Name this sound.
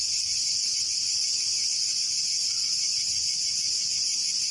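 insects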